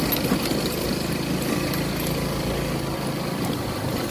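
Small motorcycle engine running steadily at low speed, a low, even hum.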